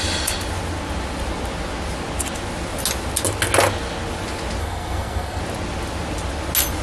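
Scissors and crafting materials handled on a tabletop: a few scattered sharp clicks and taps, the loudest about three and a half seconds in, over a low steady hum.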